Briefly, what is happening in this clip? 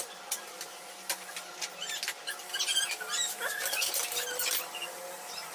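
Scattered light clicks and taps from handling the mesh stretcher's metal clamping bars against the frame and mesh.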